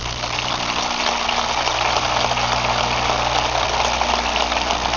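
Distant audience applause, an even crackling patter that swells slightly, over a steady low electrical hum.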